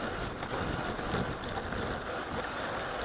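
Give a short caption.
RC buggy driving over icy, snowy ground, heard from on board: steady drivetrain gear noise and tyre rumble, broken by frequent knocks and jolts from bumps.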